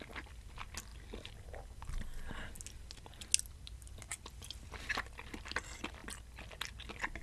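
A man chewing mouthfuls of spaghetti Alfredo and sausage, with many short, irregular mouth clicks and one sharper click a little past three seconds in.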